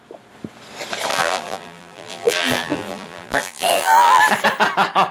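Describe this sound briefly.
People laughing hard.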